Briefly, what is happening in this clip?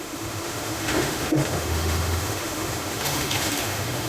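Meat and masala being stirred with a wooden spoon in a nonstick wok, with a few sharp knocks of the spoon against the pan.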